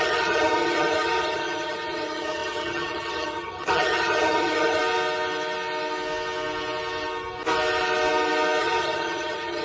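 The Okotoks Oilers' hockey goal horn sounding several notes at once as a chord. It gives three long blasts, each nearly four seconds, one straight after another, and the third is still sounding at the end.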